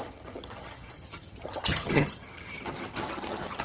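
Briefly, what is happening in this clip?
Close-up eating sounds.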